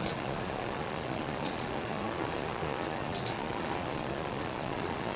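White wagtail of the Amur race calling: four short calls of one to three quick high chirps each, spaced about one and a half to two seconds apart, over a steady background hiss.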